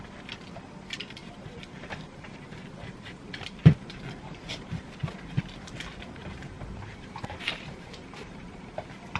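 LEGO plastic bricks being handled and snapped together: scattered small clicks and taps, with the sharpest click about three and a half seconds in.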